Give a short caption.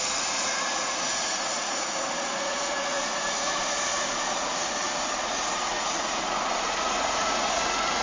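Air ambulance helicopter's turbine engines and rotor running on the ground: a loud, steady whine whose tones rise slowly in pitch as the engines spool up for take-off.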